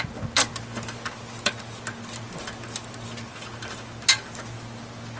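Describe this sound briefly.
Scattered metallic clicks and taps, irregularly spaced, as the ZF 5HP19 transmission's oil pan is fitted and its bolts are started by hand and with a hand tool.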